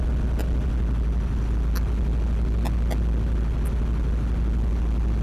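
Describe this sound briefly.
Steady cockpit noise of a Tecnam P2002 in flight: its four-cylinder Rotax engine and propeller running at a constant setting, heard from inside the cabin as a loud low rumble.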